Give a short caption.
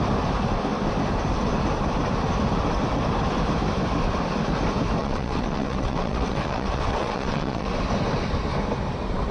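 An ALCO diesel locomotive passing at speed.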